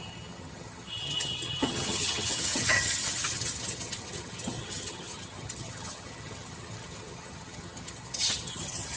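Oil sizzling in a hot non-stick frying pan under a paratha, the hiss swelling about a second in. Over it come a few light knocks of a brush and a wooden spatula against the pan, the loudest near the end as the spatula goes under the paratha to lift it.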